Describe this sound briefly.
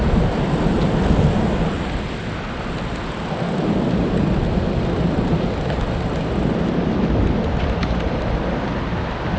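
Wind buffeting the microphone of a camera on a moving bicycle, a steady low rumble of riding along city pavement.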